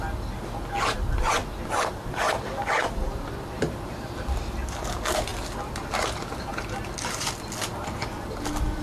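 Plastic shrink wrap being cut and peeled off a sealed trading-card hobby box, heard as faint scratchy, crinkly strokes. A quick run of them comes about every half second in the first three seconds, then a few more spaced out.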